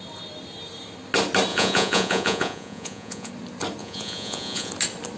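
Metal utensils knocking against a cooking pan: a quick run of about eight sharp clacks about a second in, then a few single taps.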